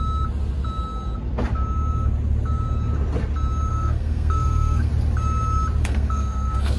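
Tow truck's reversing alarm beeping steadily at a single pitch, about one beep a second, as the truck backs up, over a low steady rumble. The beeping stops shortly before the end.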